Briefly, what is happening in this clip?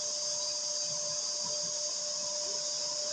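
Wet vacuum cleaner running steadily, drawing water and foam up through its clear upholstery nozzle as it is pulled across a fabric sofa cushion: a steady motor whine over a strong hiss of rushing air.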